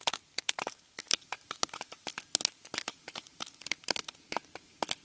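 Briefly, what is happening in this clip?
Popcorn kernels popping in a covered pot.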